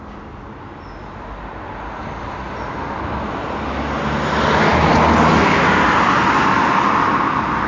Contención Island Day 27 outer west - Walking to the sounds of Contención Island Day 27 Sunday January 31st
The Drive Westfield Drive Oakfield Road Kenton Road
The lightest of snow falls
dusts the ground
Six runners
six walkers
Mock-Tudor wood
on the ugly houses
closed curtains
England, United Kingdom, 31 January 2021